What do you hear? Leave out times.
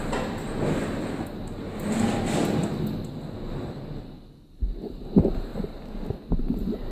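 Climbing down a caged steel ladder: rustling of clothing and handling noise.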